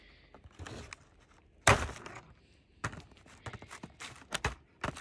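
Stiff clear plastic toy packaging being handled and cut with a blade. A loud knock comes about two seconds in, then a run of sharp clicks and crackles.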